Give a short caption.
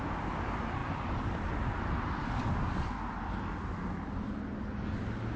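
Gusty wind buffeting the camera microphone over passing road traffic: cars driving by on a slushy road.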